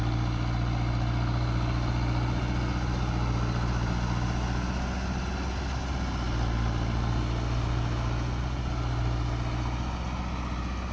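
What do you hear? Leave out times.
Diesel engine of a Mahindra Arjun Novo 605 DI-i 4WD tractor running steadily under load as it pulls through deep paddy-field mud. Its note shifts several times as the load changes.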